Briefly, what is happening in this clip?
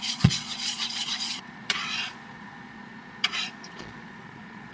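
Chopsticks and a spoon stirring and basting a rockfish in soy-based simmering sauce in a nonstick frying pan, giving short scraping and rubbing noises.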